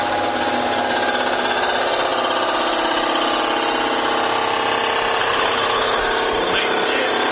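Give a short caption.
Rottler CNC surfacing machine's cutter spindle running steadily with a whine of several tones, making a programmed pass across an engine cylinder head.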